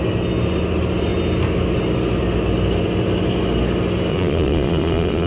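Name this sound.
engine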